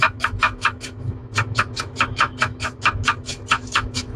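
Kitchen knife rapidly slicing an onion on a wooden cutting board: quick, even knocks of the blade striking the board, about six or seven a second, with a brief pause about one and a half seconds in.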